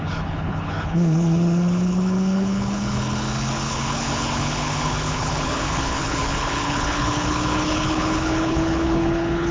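A car engine heard from inside the cabin under hard acceleration. It comes on suddenly about half a second in, then its pitch climbs slowly and steadily in one long pull, dropping sharply near the end.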